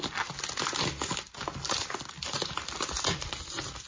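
Plastic packaging crinkling and rustling as a mystery bag is opened, with several sharp crackles.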